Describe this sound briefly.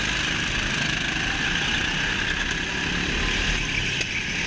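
Go-kart motor running at speed, its note rising and falling as the kart goes through the corners.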